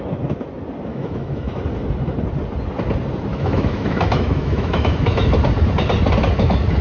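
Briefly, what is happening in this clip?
Rapid Marine Liner electric multiple-unit train passing close by, its wheels clattering over the rail joints.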